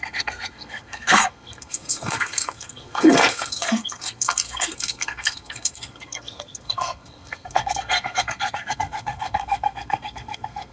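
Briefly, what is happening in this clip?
Dogs panting, including a pug.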